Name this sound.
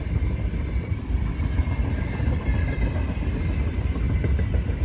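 freight train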